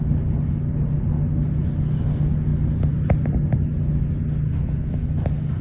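A steady low hum, with a few light clicks about halfway through and another about five seconds in.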